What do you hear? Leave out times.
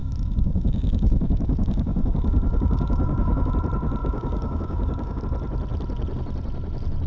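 Droning ambient soundscape: a deep steady rumble under two held high tones.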